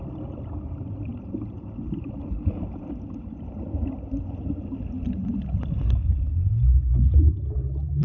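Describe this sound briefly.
Muffled underwater sound picked up by a submerged camera.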